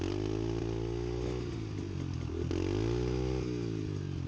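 Dirt bike engine revving up and easing off twice, its pitch climbing over the first second and a half, dropping, then rising again and falling back sharply about three and a half seconds in.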